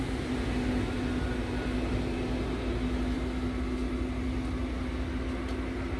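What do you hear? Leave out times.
A steady mechanical hum holding one pitch over a low rumble, slowly fading away.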